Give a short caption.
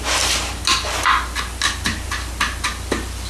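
A small plastic measuring cup pressing and patting graham cracker crumbs into a glass baking dish.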